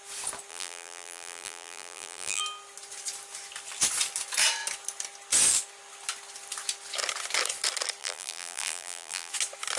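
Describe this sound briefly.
Intermittent metallic clinks, taps and rattles of hardware and tools being handled while assembling a steel gym machine.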